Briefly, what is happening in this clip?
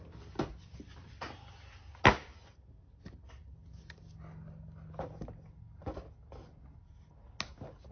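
Handling noise from a camera being moved and repositioned: scattered knocks, clicks and rubbing.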